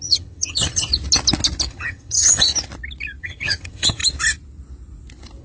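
Oriental magpie-robin giving a rapid run of high whistled notes with quick pitch slides, broken by short harsh chirps, stopping about four seconds in.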